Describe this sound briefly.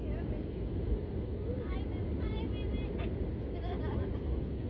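Airliner cabin noise on final approach to landing: a steady, loud low rumble of jet engines and airflow heard from a window seat over the wing, with faint voices in the cabin.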